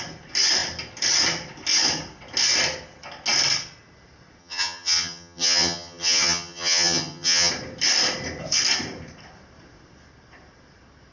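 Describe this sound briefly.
Socket ratchet wrench working a bolt loose on the jointer's cutterhead assembly.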